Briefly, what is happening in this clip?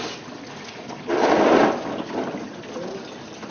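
Antifreeze gushing out of a disconnected thermostat-housing hose and splashing into a drain pan as the engine's cooling system is drained.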